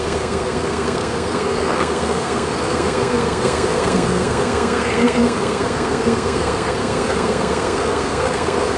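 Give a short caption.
Honeybee swarm buzzing steadily around a wooden hive as the bees move in at the entrance. Louder, fuller buzzes come and go as single bees pass close.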